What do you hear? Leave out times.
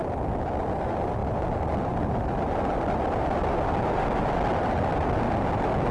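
Wind buffeting the microphone of a camera carried by a snowboarder riding downhill.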